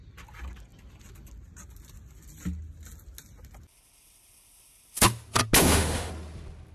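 Rustling and knocks of a 10-inch ball shell being handled at its mortar tube, then a fuse hissing. A little later come two sharp bangs and a third, loudest blast that rumbles on for over a second: the large firework shell firing.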